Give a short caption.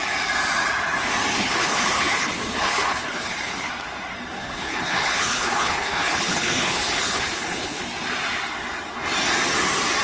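A steam locomotive pulling a train away and passing close below, its exhaust and steam making a loud, continuous noise.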